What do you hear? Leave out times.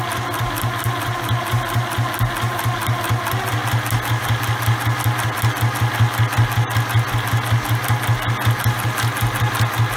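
Electric domestic sewing machine running steadily, stitching through a layered fabric strip, with the motor hum and a fast, even rhythm of needle strokes.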